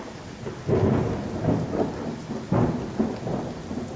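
Thunder rumbling over steady rain: two rolls of thunder, about a second in and just before three seconds, each dying away over about a second.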